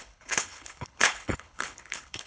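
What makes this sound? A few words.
packaging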